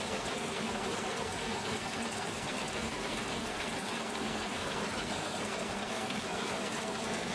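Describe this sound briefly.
Several Woodway curved non-motorized treadmills spinning under sprinting runners, with a steady rapid clatter of belt slats and footfalls. The belt speed is set only by how hard each runner pushes.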